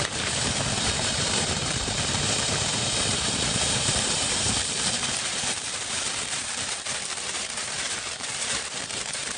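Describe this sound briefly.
Puppy Fountain consumer firework fountain burning.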